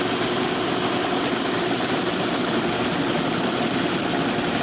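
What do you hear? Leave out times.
Four Saito 62 four-stroke glow engines on a large-scale B-17 model running together at a steady speed.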